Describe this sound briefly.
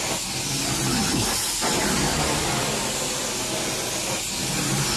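Carpet extraction wand spraying and sucking water from berber carpet as a steady hiss.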